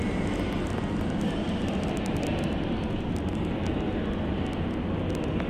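Several KDK industrial ceiling fans running together: a steady rush of air with a low motor hum, and a few faint ticks.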